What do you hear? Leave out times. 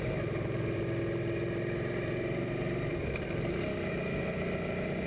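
Suzuki M800 V-twin engine running at road speed with wind rush over the microphone, its pitch climbing several times as the bike accelerates.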